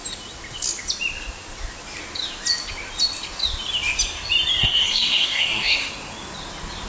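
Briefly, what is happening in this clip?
Small birds singing in repeated bursts of quick high chirps and trills, over a faint low rumble of outdoor background noise.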